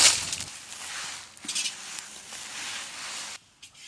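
Dried red chillies poured in with a dry rustling that fades over the first second, then a quieter rustling hiss that cuts off abruptly about three and a half seconds in.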